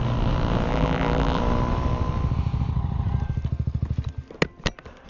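Yamaha MT-09 three-cylinder engine decelerating as the bike slows to a stop, its pitch sinking and then breaking into slow, separate firing pulses before it fades about four seconds in. Two sharp clicks follow near the end.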